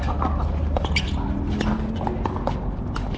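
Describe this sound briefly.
Pickleball paddles popping and balls bouncing on hard courts: a quick, irregular scatter of sharp clicks, over a steady low hum.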